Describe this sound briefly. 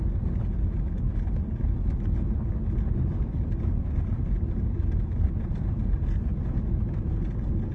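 A car's steady low rumble of engine and road noise while driving, heard from inside the cabin.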